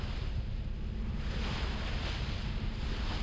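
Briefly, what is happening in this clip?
Wind and waves heard aboard a sailboat under way, with wind rumbling on the microphone over a steady low hum.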